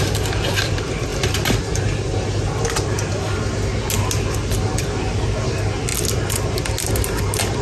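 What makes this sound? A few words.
plastic wrapper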